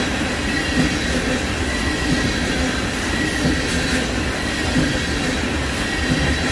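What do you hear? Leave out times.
Norfolk Southern freight train cars rolling past steadily: wheels running on the rails with a faint high squeal and light clicking over the rail joints.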